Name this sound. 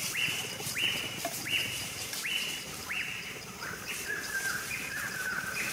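animal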